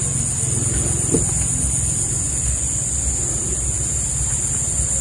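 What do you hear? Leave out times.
Steady high-pitched insect chorus over a low rumble.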